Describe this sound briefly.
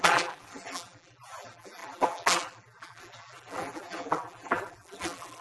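Flat-pack wooden bed panels being handled and shifted on a carpeted floor: a series of irregular knocks and scrapes.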